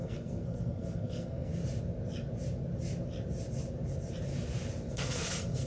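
Water brush stroking across small watercolour paper: soft, short scratchy strokes a few times a second, with one longer stroke about five seconds in, over a steady low hum.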